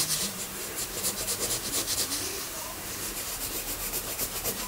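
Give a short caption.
A green coloured pencil shading on sketchbook paper: fast, even back-and-forth strokes, faint and scratchy.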